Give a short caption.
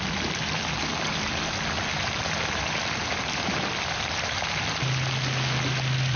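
Croaker fillets frying in garlic butter in a pan on a portable butane stove, a steady sizzle.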